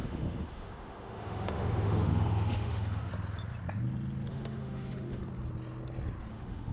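Wind rushing over a bicycle-mounted camera's microphone eases off as the bike slows at a road crossing. A passing car's noise swells and fades about one and a half to two and a half seconds in, and a low steady hum runs underneath, stepping up in pitch about three and a half seconds in.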